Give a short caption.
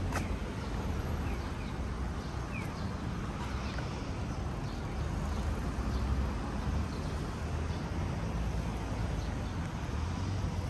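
Town street ambience: a steady wash of passing traffic with low rumbles swelling and fading as vehicles go by, and short bird chirps now and then.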